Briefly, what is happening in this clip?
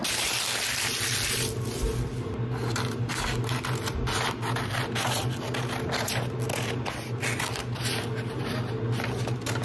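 Sheets of paper rustling and crackling as they are handled.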